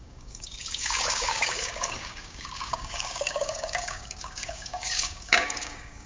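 Water and soaked brown rice poured from a glass bowl into a stainless steel pressure cooker pot, splashing and pattering as the grains slide in. Near the end there is a single sharp knock.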